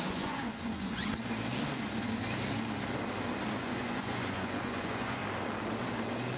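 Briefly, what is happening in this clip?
Helimax Form 500 quadcopter's electric motors and propellers droning steadily in flight, picked up close by the camera on board.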